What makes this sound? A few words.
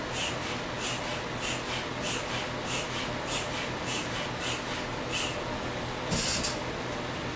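air pump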